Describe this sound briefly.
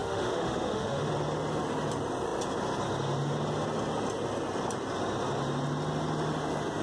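1964 Peterbilt 351 truck's engine running, heard inside the cab.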